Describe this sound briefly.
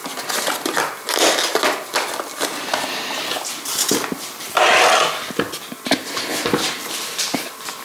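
Kitchen handling sounds: a few light knocks of dough and a mixing bowl on a kitchen scale.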